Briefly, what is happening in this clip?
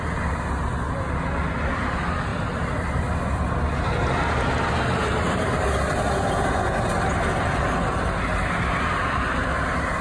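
Street traffic.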